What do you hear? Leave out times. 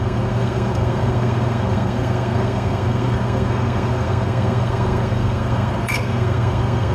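A metal spoon stirring tomato rasam in a metal saucepan, with liquid sloshing and three sharp clinks of the spoon against the pan. A steady hum runs underneath.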